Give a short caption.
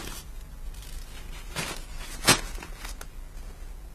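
Paper banknote rustling and crinkling as it is handled and laid out on a table.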